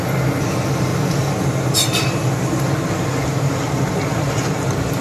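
Spinach pakodas deep-frying in hot oil, a steady sizzle over a low steady hum, with a metal slotted spatula clinking against the pan about two seconds in.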